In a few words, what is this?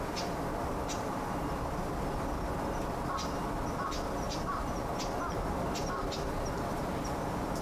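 animal calls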